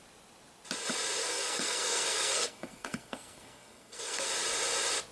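FM radio in a THPOPLETE K11 alarm clock giving two bursts of static hiss through its small speaker as it is tuned between stations, with sharp clicks from the buttons being pressed. The static means the signal is weak and no station is coming in; reception is poor without an aux cord plugged in as an antenna.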